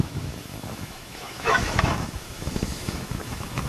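Footsteps on a hardwood floor as two people walk apart, with a short throaty vocal sound about one and a half seconds in.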